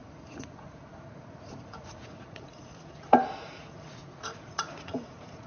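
Scattered light metal clicks and clinks as a thread tap is turned by hand into a drilled bolt hole in an aluminum intake manifold, with one louder, briefly ringing clink about three and a half seconds in.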